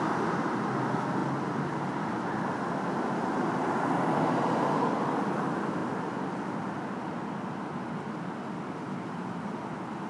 Avro Way
Cars, tree leafs